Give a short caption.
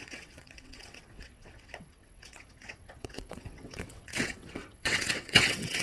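Handling noise from the recording camera: faint scattered clicks and rustles.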